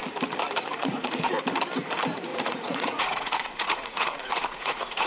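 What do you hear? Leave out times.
Hooves of pairs of carriage horses clip-clopping on an asphalt road as the carriages pass, many hoofbeats overlapping in an irregular clatter.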